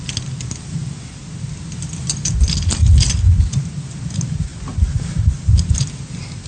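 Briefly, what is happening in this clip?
Scattered light clicks and jingles of small hard objects.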